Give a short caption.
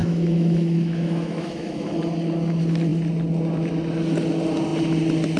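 Snowmobile engine running at steady revs, a constant low hum that does not change in pitch.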